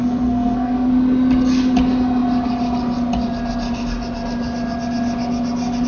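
Steady low electrical hum from the recording setup, with a few faint computer mouse clicks and the soft rubbing of the mouse being slid across the desk.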